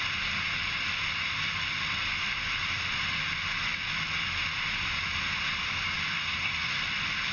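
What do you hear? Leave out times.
Steady engine, tyre and wind noise of a car driven at speed, heard from a camera mounted inside behind the windscreen.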